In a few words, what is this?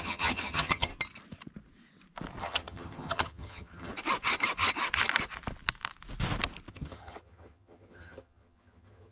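hand saw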